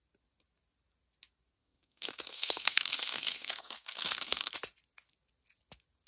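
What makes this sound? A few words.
plastic bag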